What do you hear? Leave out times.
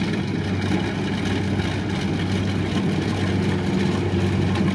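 Rice combine harvester's diesel engine running steadily at working speed.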